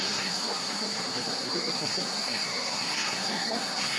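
Steady outdoor ambience: a continuous high-pitched insect drone with faint, indistinct voices underneath.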